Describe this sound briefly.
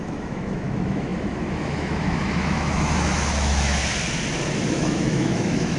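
Formation of Alpha Jet trainers roaring by overhead.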